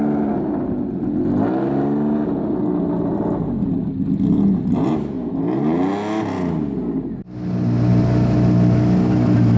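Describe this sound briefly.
Rally car engines at full throttle on a stage, revving hard with pitch repeatedly climbing and dropping through gear changes and braking, in several passes cut one after another.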